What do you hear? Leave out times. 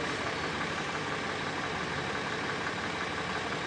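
Emergency vehicle engines idling, a steady rumble with a faint hum.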